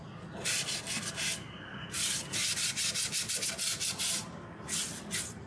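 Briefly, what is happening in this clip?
Green scrub pad rubbed hard against the inside of an unglazed terracotta clay pot.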